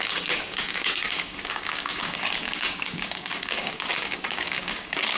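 Plastic pastry wrapper crinkling as it is picked and peeled open by hand: a stream of small irregular crackles, busiest near the end.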